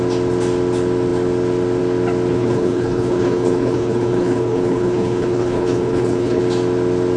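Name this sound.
stepper motor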